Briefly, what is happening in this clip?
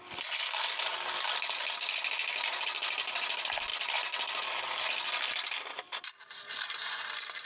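Cassida C800 coin counter-sorter running a batch of coins through.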